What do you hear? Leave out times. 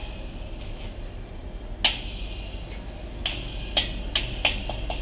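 A child's toy drum kit struck with drumsticks: a few scattered hits.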